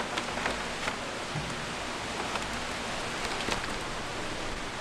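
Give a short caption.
Water splashing and pouring as a live fish is lifted in a landing net from an aerated holding tank and dropped into a plastic crate, with many sharp splashes over a steady rush of tank water.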